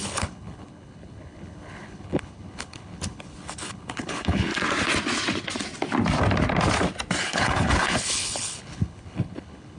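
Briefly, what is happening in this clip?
Paper pages of a ring-binder junk journal being handled and turned, rustling and crinkling in two bouts.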